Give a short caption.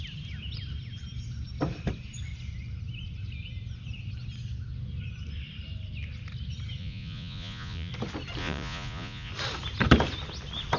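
Songbirds chirping and calling over a steady low rumble.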